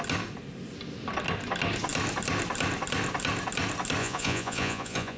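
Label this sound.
power hammer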